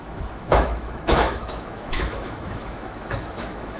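Cloth rustling and hand-handling noise close to the phone's microphone as a headscarf is adjusted: four short scuffs over a low rumble.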